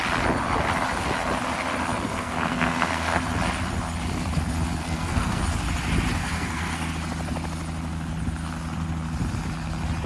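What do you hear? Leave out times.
Bell 505 helicopter taking off: the loud, steady beat of its two-blade main rotor and the whine of its Safran turboshaft, easing slightly as it climbs away.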